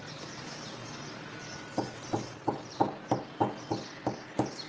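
Glass bowl of freshly poured mango pudding knocked down on the table again and again, about nine sharp knocks at roughly three a second, starting about two seconds in, to settle the mixture in the bowl.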